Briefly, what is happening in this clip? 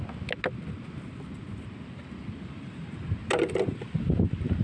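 Snail shells and small crabs clattering in two dense bursts as they are tipped from a plastic bag into a plastic tub. A few sharp clicks and scuffling follow as the shells are handled.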